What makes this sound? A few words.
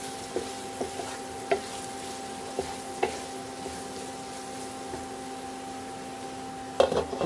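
spatula in pan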